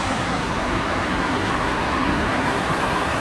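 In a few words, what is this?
tram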